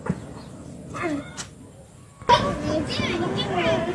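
Indistinct voices of several people talking in the background, with one short knock near the start and a brief quiet gap before the chatter resumes.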